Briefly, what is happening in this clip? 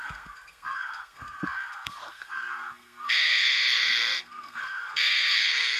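Crows cawing over and over in short, harsh calls, several in quick series.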